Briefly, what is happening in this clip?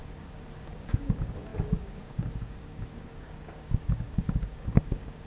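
Typing on a computer keyboard.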